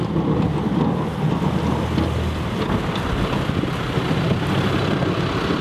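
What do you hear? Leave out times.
John Deere 6125R tractor running as it pushes snow with a V-plow.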